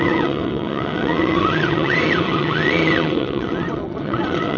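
Electric motor and gears of a radio-controlled off-road car whining, rising and falling in pitch several times as the throttle is worked.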